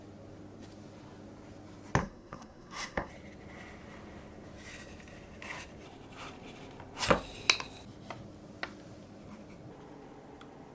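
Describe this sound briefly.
Sparse handling noises as a metal cake ring is slid down off a no-bake cheesecake onto the tin it stands on: a few light knocks and rubs of metal.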